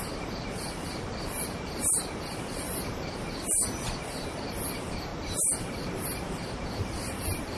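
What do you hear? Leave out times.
Insects calling.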